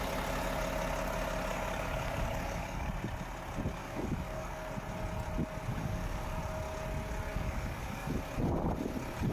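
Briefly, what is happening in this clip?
Volvo FM 450 truck's 13-litre six-cylinder diesel idling steadily.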